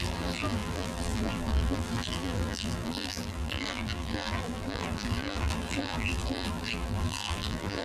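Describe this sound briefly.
Close-miked eating: sharp, irregular crunches and chewing as food is bitten, over a low steady hum.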